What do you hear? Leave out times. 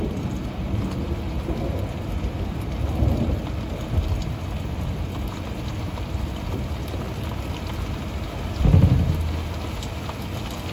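Steady rain falling during a thunderstorm.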